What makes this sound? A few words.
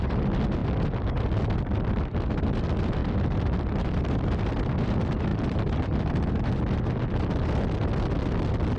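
motorcycle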